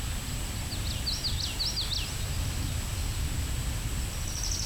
Grass Lake Sanctuary - Pond Sounds 2
Sitting on the dock, tree leaves and animal sounds...